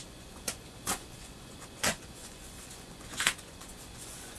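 Packaging being worked open by hand: about six sharp, separate clicks and snaps at uneven intervals over faint handling noise.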